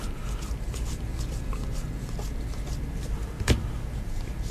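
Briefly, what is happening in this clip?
Baseball trading cards being flipped one at a time from one hand to the other: soft slides and light clicks of card stock.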